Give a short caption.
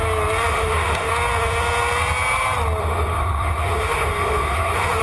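Winged sprint car engine at racing speed, heard from on board.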